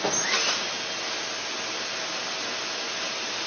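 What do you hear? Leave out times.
Hardinge T42 CNC lathe running under a steady machine hum.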